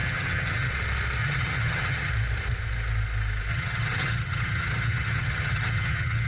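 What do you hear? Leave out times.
Go-kart engine running at racing pace, heard on board the kart, fairly steady throughout the lap with no large revving swings.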